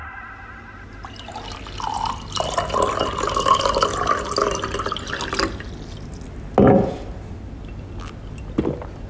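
Water poured into a small glass vase for about four seconds, then a single sharp knock about six and a half seconds in and a lighter knock near the end.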